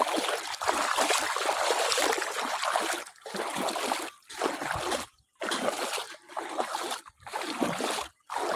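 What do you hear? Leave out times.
Wading through shallow muddy floodwater.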